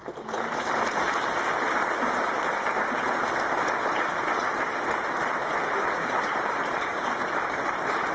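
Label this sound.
applause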